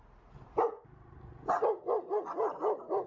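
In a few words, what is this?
dog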